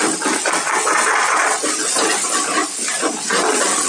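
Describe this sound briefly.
Metal spatula scraping and stirring in a metal pan over a steady sizzle, as beaten egg whites fry and are broken up into crumbly scrambled bits.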